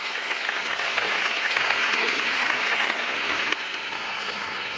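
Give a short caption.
Audience applause: many people clapping steadily.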